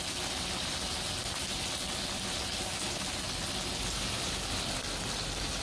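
Pork belly and kimchi sizzling on a stone-coated griddle: a steady crackling hiss with many small pops of spitting fat.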